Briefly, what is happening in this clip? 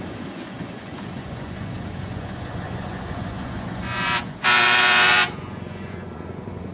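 Heavy truck engines running as trucks move past.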